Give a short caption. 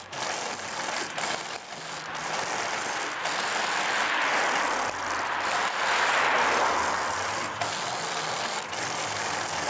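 Hand-powered tadpole trike rolling along a paved path.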